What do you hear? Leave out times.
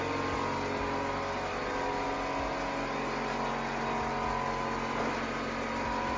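A small engine running steadily at an even pitch.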